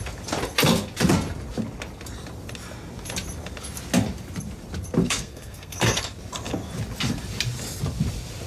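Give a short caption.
A series of irregular wooden clunks and knocks as a boat cabin's door and hatch are opened and a man on crutches clatters down wooden steps into the cabin.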